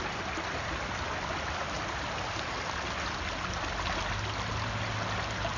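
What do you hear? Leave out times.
Small shallow creek running over rocks: a steady, continuous babble of rippling water.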